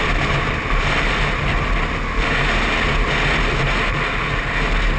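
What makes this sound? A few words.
motorcycle engine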